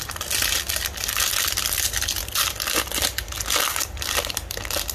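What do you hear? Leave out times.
Foil-lined snack bar wrapper being torn open and crinkled by hand.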